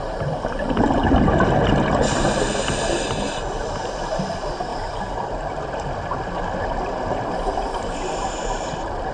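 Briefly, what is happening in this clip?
Underwater sound of scuba divers: a muffled rumble and gurgling of exhaled bubbles.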